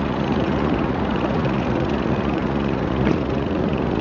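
Steady noise of riding a bicycle beside a city road: traffic and wind, with no single sound standing out and a faint click about three seconds in.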